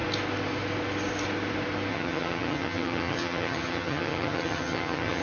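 Eating with the fingers: faint wet clicks and squishes of chewing and of fingers picking at food, a few times, over a steady room hum.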